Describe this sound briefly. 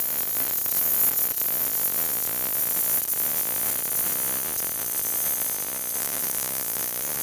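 MIG welding arc with solid hard wire laying the root pass on a 5-inch pipe joint.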